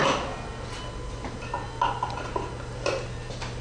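A handful of light, separate clicks and knocks from the plastic bowl and lid of a food processor being handled, after the dough has come together.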